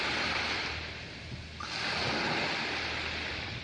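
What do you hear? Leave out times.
Small sea waves washing up on a sandy beach.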